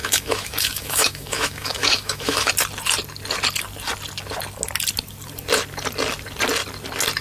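Close-miked chewing and biting of spicy adobo chicken livers and gizzards and crisp cucumber slices: wet mouth sounds with irregular crunches, the sharpest near the end.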